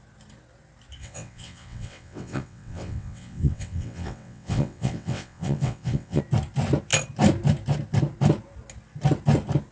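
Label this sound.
sewing machine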